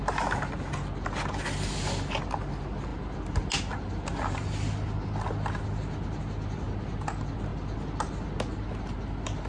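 Hands handling the white plastic case of an Ajazz K870T mechanical keyboard, rubbing and sliding over it, with one sharp click about three and a half seconds in and a few light ticks after.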